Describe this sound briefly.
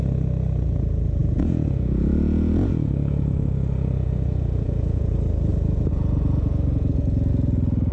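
Honda CRF450L single-cylinder four-stroke dirt bike engine running under way at steady revs.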